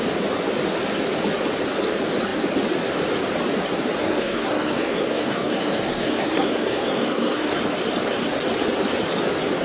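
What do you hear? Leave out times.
Insects droning steadily at one high pitch over the even rush of a stream's flowing water.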